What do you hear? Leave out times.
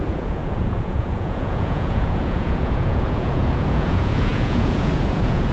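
Ocean surf breaking into a rocky canyon: a continuous wash of waves that swells and eases.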